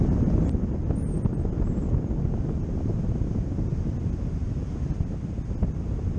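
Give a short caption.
Wind from a paraglider's flight rushing over an action camera's microphone: a loud, continuous low rumble that swells and eases.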